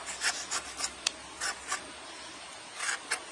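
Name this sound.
knife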